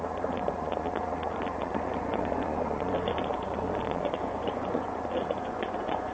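A 2015 Triumph Explorer XC's three-cylinder engine running steadily, heard from a helmet camera, with many small clicks and knocks as the bike rolls over a rough track.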